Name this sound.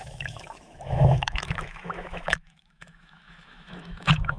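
water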